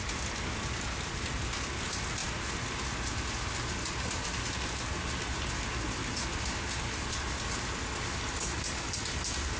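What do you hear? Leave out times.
Long HO scale model freight train rolling on its track.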